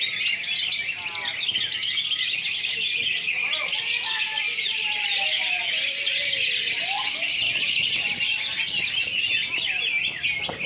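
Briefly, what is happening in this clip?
Many caged greater green leafbirds (cucak hijau) singing at once in competition: a dense, continuous chorus of rapid high chirps, trills and whistles, with a few slower lower gliding calls now and then.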